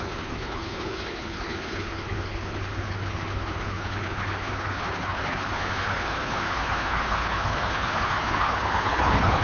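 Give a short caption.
Airbus A330's twin Rolls-Royce Trent 700 turbofans running at taxi power, a steady jet whine and rumble.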